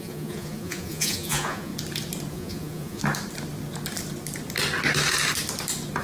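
Plastic and foil wrapping crinkling as it is cut with scissors and torn open by hand, with scattered small clicks and snips; the loudest burst of crinkling comes about four and a half seconds in.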